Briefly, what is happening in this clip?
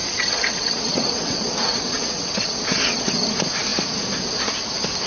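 A steady high-pitched insect chorus. Through it come faint, irregular soft thuds of a pony's hooves moving on arena sand.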